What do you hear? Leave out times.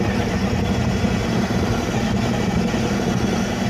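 Food processor motor running steadily, blending finely ground sandwich cookies with softened cream cheese into truffle dough.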